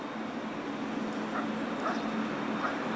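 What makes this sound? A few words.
jet engine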